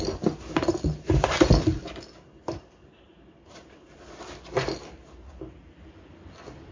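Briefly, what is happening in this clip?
A Birman-mix cat rolling over and shifting inside a cardboard box: a few bursts of scraping and bumping against the cardboard.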